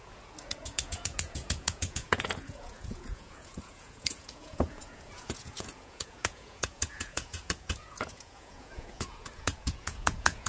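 Sharp clicks and taps in quick, irregular runs of several a second, starting about half a second in.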